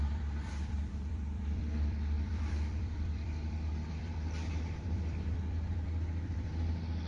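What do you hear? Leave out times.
Old truck's diesel engine and exhaust running loud with a deep steady rumble.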